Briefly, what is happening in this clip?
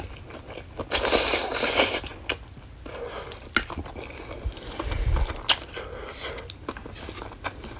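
A person biting into and chewing fried chicken and spicy noodles: many small crunching clicks.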